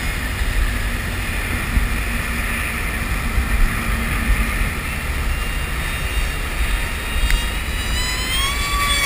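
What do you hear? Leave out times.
Wind rumbling on the microphone, with the faint whine of a FunJet RC plane's electric motor and propeller.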